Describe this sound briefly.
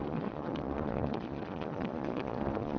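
Hurricane-force wind and storm-surge waves crashing, with gusts buffeting the microphone into a loud, continuous roar.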